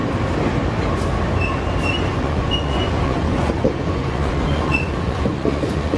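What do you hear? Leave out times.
Multiple-unit diesel-electric freight locomotives passing close by, engines running under the rumble of the wheels.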